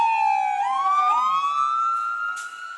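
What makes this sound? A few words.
fire engine siren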